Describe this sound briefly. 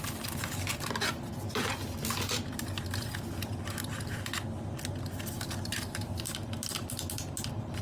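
Cardboard packaging and a plastic RC steering-wheel controller being handled during an unboxing: scattered light clicks and taps throughout.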